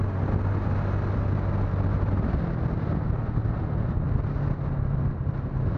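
Small motorcycle engine running while riding, with wind rushing over the microphone. The engine note steps up in pitch about two and a half seconds in as the bike speeds up.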